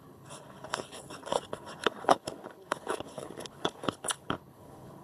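Handling noise on a phone's microphone as it is picked up, moved and propped in place: a quick, irregular run of clicks and knocks lasting about four seconds, then stopping.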